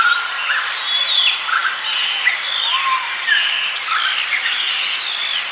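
Several birds chirping and calling, short sliding notes that overlap, over a steady background hiss.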